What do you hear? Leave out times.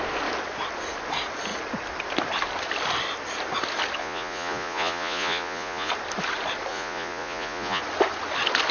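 Shallow stream rushing steadily over rocks.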